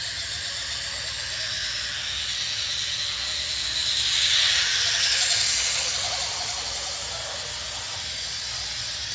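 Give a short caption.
N-gauge model trains running on their track.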